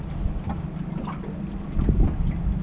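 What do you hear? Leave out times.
Wind rumbling on the microphone on an open boat, with scattered clicks and knocks from fishing gear being handled.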